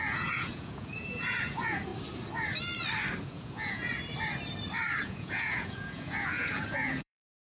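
Birds giving repeated short, harsh calls, about two a second, that cut off suddenly near the end.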